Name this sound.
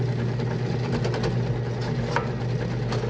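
drill press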